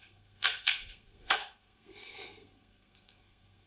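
Three faint, sharp computer clicks within the first second and a half, made while selecting cell ranges in a spreadsheet dialog; otherwise near silence.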